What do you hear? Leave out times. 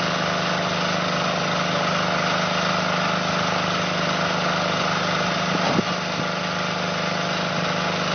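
Small single-cylinder air-cooled diesel engine running steadily at constant speed, driving a coconut-husk shredder. A few short knocks stand out over the steady running.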